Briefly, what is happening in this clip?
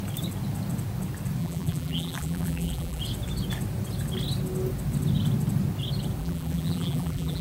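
Madagascar teal ducklings peeping faintly: short, scattered high peeps.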